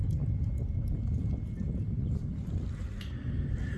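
Wind buffeting the microphone: an uneven low rumble, with a few faint ticks.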